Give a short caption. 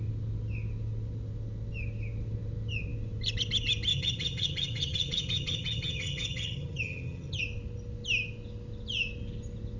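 Ospreys calling: a run of short, falling, whistled chirps.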